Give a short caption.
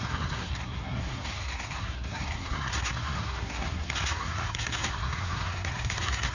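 Outdoor ambience: a steady low rumble, with brief patches of higher hissing or rustling that come and go throughout.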